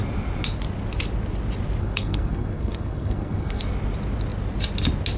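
Small, sharp clicks and taps at irregular intervals as the KJW KC-02 airsoft rifle's trigger mechanism is handled and its parts fitted, with a quick run of clicks near the end, the last one the loudest.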